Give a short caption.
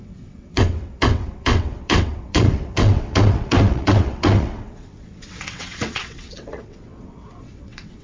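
Hammer driving nails into wooden laths.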